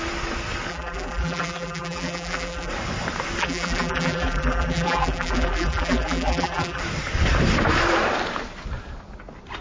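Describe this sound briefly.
Wind rushing over the camera microphone and mountain bike tyres rolling over a steep dirt trail.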